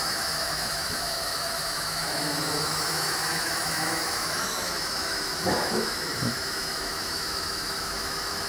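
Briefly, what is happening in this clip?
MJX X400-V2 quadcopter's motors and propellers whining steadily in flight.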